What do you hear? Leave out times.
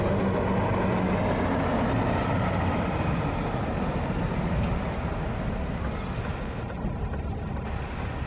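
Street traffic noise.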